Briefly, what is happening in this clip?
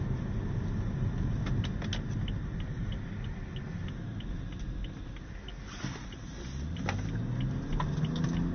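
Car engine and road rumble heard from inside the cabin while driving.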